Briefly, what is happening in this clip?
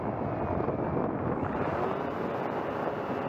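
Wind rushing over the on-board camera microphone of an FPV Raptor radio-control plane in flight, with the fainter whine of its electric motor and propeller shifting in pitch as the throttle changes.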